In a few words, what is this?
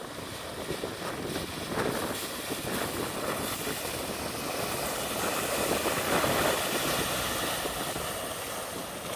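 motorboat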